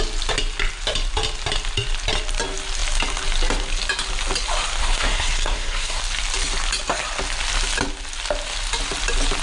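Chopped onions sizzling in hot mustard oil in a stainless steel pot, with a steady hiss. A metal spatula repeatedly scrapes and clinks against the pot as they are stirred.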